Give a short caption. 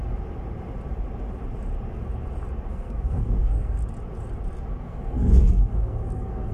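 Road and engine noise of a car being driven.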